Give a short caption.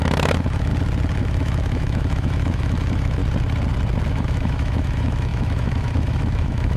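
Harley-Davidson Breakout's V-twin, fitted with an S&S 475 cam and a Vance & Hines exhaust with quiet baffles, running steadily on the move.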